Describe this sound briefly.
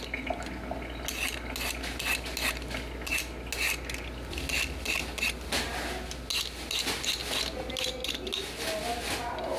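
Arracacha (batata baroa) being peeled with a metal blade.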